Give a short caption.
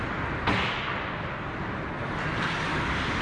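Ice hockey play in a rink.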